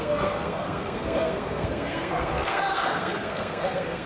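Indistinct voices chattering in a large, echoing sports hall, with a few sharp clicks about three seconds in.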